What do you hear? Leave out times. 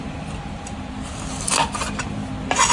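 Granite pestle pounding pea eggplants into shrimp-paste chili dip in a granite mortar: a short clattering burst.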